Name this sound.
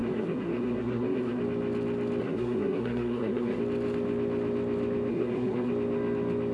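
machine hum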